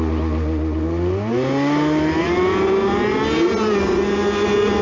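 Ski-Doo snowmobile engine, heard up close from a camera on its hood: running low and steady, then revving up about one and a half seconds in, rising in pitch over a couple of seconds and settling into a steady higher run as the sled pulls away.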